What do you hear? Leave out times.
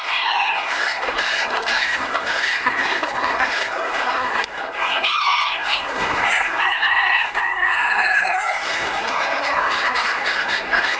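A flock of Silver Duckwing Phoenix bantam chickens clucking and chattering without a break, with roosters crowing several times over it.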